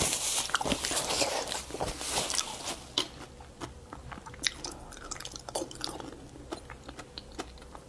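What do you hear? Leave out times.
Close-miked eating of raw crab.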